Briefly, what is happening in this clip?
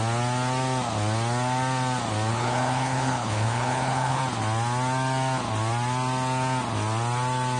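Large two-stroke chainsaw ripping lengthwise through a pelawi-wood log, running under full load.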